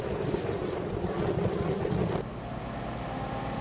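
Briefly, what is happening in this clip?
Ultra 4 off-road buggy's 8.1-litre all-aluminium LS V8 with an X-Ram intake.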